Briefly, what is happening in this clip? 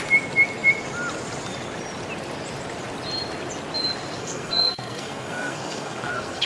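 Wild birds calling at a hillside campsite: a run of five quick whistled notes, two rapid trills and a scatter of short high chirps.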